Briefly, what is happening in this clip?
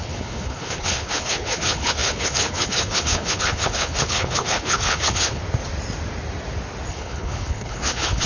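Hand saw cutting through a dead tree branch in quick back-and-forth strokes, in four bouts with short pauses between.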